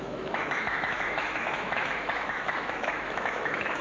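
Audience applauding, starting suddenly about half a second in and keeping up steadily.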